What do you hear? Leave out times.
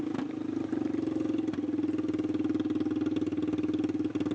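Motorcycle engine running steadily while riding along a road, heard from on the bike.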